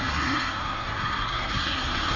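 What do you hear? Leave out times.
Motorcycle engine running hard under the rider, its pitch rising and falling as the throttle opens and closes.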